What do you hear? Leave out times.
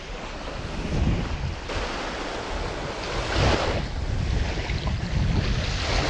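Small waves washing onto a sandy beach, with wind buffeting the microphone.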